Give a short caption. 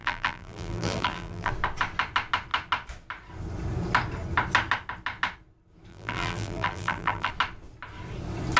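Chef's knife slicing mushrooms on a plastic cutting board.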